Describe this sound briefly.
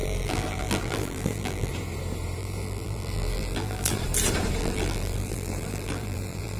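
Tata Hitachi mini excavator's diesel engine running steadily while its bucket breaks up a concrete roof slab and brick wall, with repeated sharp knocks and cracks of concrete scattered through.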